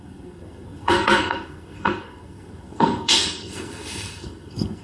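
Metal cookie scoop clicking and knocking against a stainless steel bowl and baking tray while portioning cookie dough: a quick cluster of knocks about a second in, another near two seconds, then a pair around three seconds followed by a short scrape.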